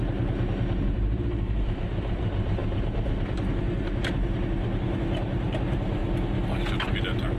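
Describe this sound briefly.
Engine of a Goggomobil, a small air-cooled two-stroke twin, running steadily as heard from inside the car. It keeps running unbroken while the car rolls slowly up to the fuel pumps and stands there.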